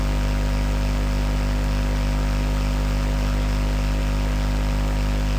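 Steady electrical mains hum, a stack of evenly spaced low tones, over an even hiss.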